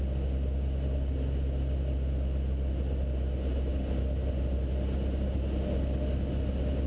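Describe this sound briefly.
Cessna 152's four-cylinder Lycoming O-235 engine and propeller droning steadily in flight, heard inside the cabin.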